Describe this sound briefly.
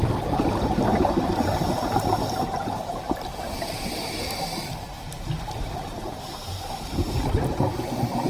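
Scuba diver breathing through a regulator underwater.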